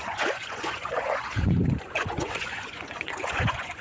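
Shallow river water splashing and sloshing as a hand fishing net is worked through it, with one heavier, deeper slosh a little under two seconds in.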